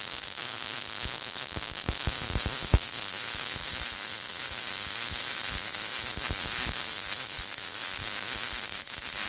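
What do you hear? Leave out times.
MIG welding arc from a Yeswelder Mig-205DS set at 140 amps and 19.1 volts with 75/25 argon-CO2 gas, laying a bead on quarter-inch steel plate: a steady crackling sizzle with occasional sharp pops of spatter.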